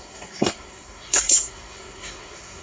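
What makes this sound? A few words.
computer mouse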